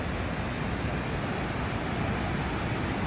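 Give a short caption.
Barron Falls in full flood after heavy wet-season rain: a steady, unbroken roar of falling water, strongest in the low end.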